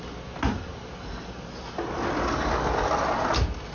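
A sharp knock, then a rolling scrape lasting about a second and a half that ends in another knock: a sliding glass door being slid shut.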